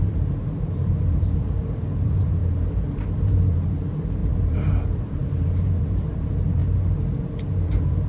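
Boosted night-time recording of an empty room: a steady low rumble and hiss from the raised audio, with a few faint knocks and a short scraping sound about four and a half seconds in, captioned as movement heard from inside.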